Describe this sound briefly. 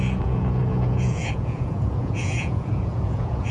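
A person's low, drawn-out groaning in two long spells over a steady background hiss.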